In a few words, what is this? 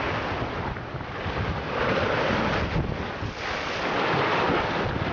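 ocean waves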